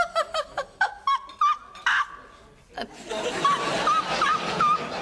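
A woman laughing in a put-on, high-pitched giggle that imitates a fairy-tale maiden's laugh. It comes as quick, even peals in two bouts, with a short pause in between.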